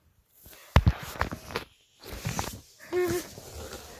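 Phone microphone being handled and brushed against clothing: a sharp knock about a second in, then rustling and bumps, and a short low pitched tone a little after three seconds.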